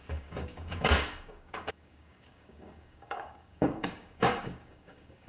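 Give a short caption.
A string of short knocks and clacks as a white enamel saucepan is handled and set down on the grate of a portable gas stove.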